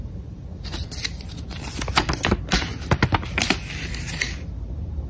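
A folded paper instruction manual being unfolded and handled, with irregular crisp rustles and sharp crackles of the paper starting a little over half a second in. The loudest crack comes about halfway through.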